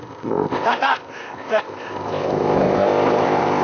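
A small motorbike passing close on the road, its noise swelling to a peak about three seconds in. Short snatches of voice come in the first two seconds.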